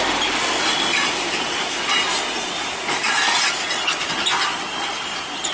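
Box truck and its drawbar box trailer rolling slowly over a railway level crossing: a series of metallic clanks and rattles as the wheels cross the rails and the body and coupling jolt. The loudest clank comes about three seconds in.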